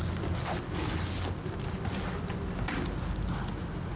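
Handling noise from a NASA NS 901 motorcycle helmet being turned over and handled: scattered light clicks and taps from the shell, liner and chin-strap buckle, with one sharper click about three seconds in.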